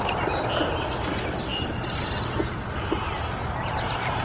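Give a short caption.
Outdoor ambience: a steady background hiss with small birds chirping faintly. A few soft clicks come from wires and small parts being handled.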